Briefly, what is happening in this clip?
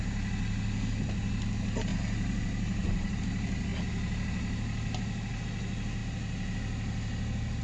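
An engine idling steadily, heard from inside a truck cab.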